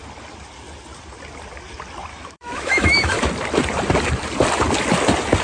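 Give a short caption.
Shallow seawater lapping softly.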